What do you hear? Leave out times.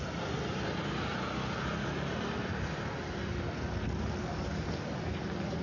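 Busy outdoor city ambience: traffic rumble.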